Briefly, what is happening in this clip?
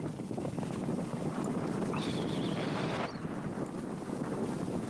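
Wind buffeting the microphone of a handheld phone on a fast ski run, over the crackling scrape of skis sliding across packed snow.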